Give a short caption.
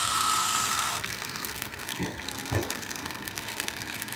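Steady rain falling, with a crackling patter of drops.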